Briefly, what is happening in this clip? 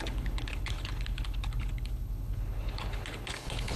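Typing on a computer keyboard: rapid runs of key clicks.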